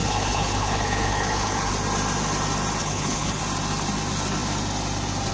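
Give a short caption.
Kubota Neostar B2441 mini tractor's three-cylinder diesel engine running steadily under load, driving a PTO rotary tiller through flooded paddy mud on cage wheels.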